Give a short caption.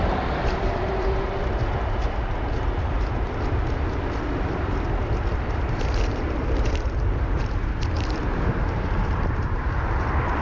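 Steady wind buffeting on a bicycle-mounted GoPro Hero8's microphone while riding, over city street traffic, with a few brief clicks.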